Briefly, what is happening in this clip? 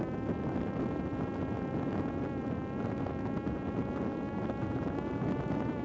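Parrot Disco fixed-wing drone's electric motor and propeller running steadily at part throttle, a whine that wavers slightly in pitch, with wind rushing over the airframe and onboard microphone in flight.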